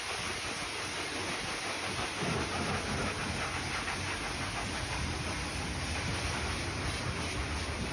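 Self-serve car wash high-pressure spray wand blasting water onto a car and the wet concrete floor: a steady hissing spray, with a low hum underneath that grows stronger in the second half.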